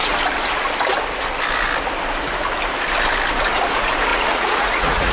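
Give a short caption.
Water rushing and splashing along the hull of a small sailing yacht under way in choppy water.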